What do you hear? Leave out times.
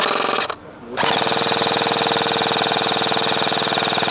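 M4-style airsoft rifle firing on full auto close to the microphone.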